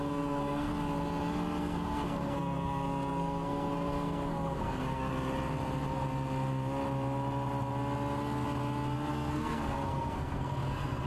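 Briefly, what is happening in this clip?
1989 Ski-Doo Formula Plus snowmobile's two-stroke engine running under way.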